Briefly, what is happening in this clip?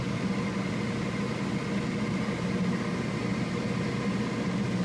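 Cessna light aircraft's piston engine and propeller heard from inside the cabin, a steady drone through the approach.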